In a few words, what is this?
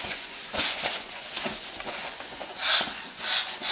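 cockatoo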